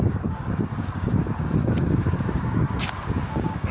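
Wind buffeting and handling rumble on a handheld phone microphone carried while walking, a ragged low rumble with a few faint clicks.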